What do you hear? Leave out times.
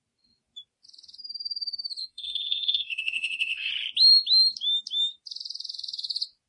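A songbird singing long, varied phrases of slurred whistled notes, buzzy trills and quick chirp series, in three bouts with short pauses between them.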